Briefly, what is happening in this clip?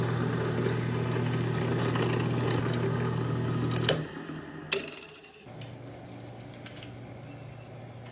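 Small metal parts of a pressed-steel toy truck clinking and tapping on a wooden workbench during reassembly, as chrome hubcaps are fitted onto the rubber wheels.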